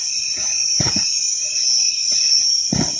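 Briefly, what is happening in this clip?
Steady, high-pitched chorus of insects, typical of crickets, with scattered short clicks and knocks of handling noise.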